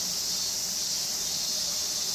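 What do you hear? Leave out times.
Cicadas droning in a steady, continuous high-pitched chorus.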